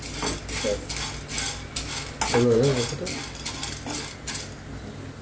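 Hulled sunflower seeds being dry-roasted in a nonstick frying pan, raked and stirred with a wooden spatula: a rustling scrape about three times a second that stops near the end. A brief voice is heard about two and a half seconds in.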